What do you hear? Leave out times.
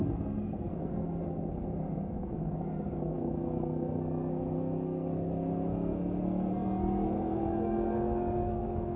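Yamaha MT-10's crossplane inline-four engine, through an Akrapovič exhaust, running under way. Its pitch climbs gradually as the revs rise, holds.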